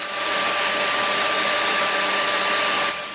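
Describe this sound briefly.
Woodshop power saws.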